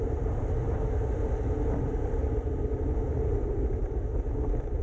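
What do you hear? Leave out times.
Steady wind rush and tyre noise from a road bicycle ridden at racing speed.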